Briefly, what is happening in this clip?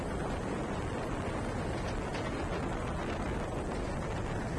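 Steady, loud rush of wind buffeting the microphone at the open door of an express train running at high speed, mixed with the train's running noise on the track.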